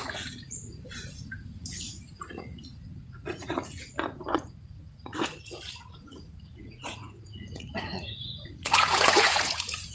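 Shallow river water splashing and sloshing as a skinned goat carcass is rinsed and dunked, with scattered small splashes and knocks and a louder splash about eight and a half seconds in. A single sharp knock comes just before the end.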